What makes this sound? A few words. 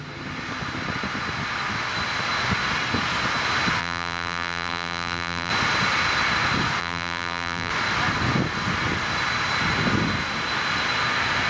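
ship whistle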